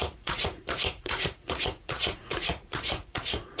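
Tarot cards being shuffled by hand: a steady run of crisp card slaps, about four a second.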